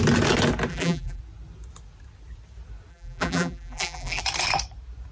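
Makeup items and brushes being rummaged through and handled: two bouts of clattering and rattling, the first ending in a sharp click about half a second in, the second starting about three seconds in.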